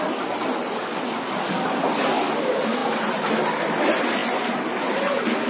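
Water splashing and rushing as people wade through the ancient rock-cut water tunnel, heard as a steady, even wash of sound.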